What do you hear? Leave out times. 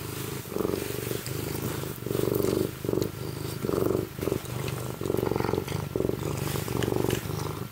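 Domestic cat purring while it eats dry kibble, the purr swelling and fading over and over with each breath.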